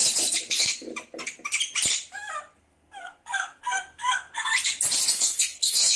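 Rustling of shredded paper bedding and light rattling of a wire hamster cage as hands work at it. In the middle comes a run of about five short, high squeaks like a small animal's cries.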